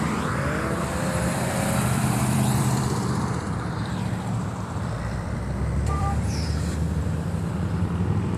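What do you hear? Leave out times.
Road traffic of cruising cars driving past, engines running steadily.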